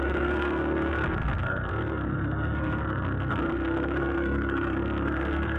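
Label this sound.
dirt bike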